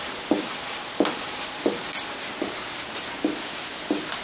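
Dry-erase marker tapping dots onto a whiteboard: a string of short, faint taps, about two a second.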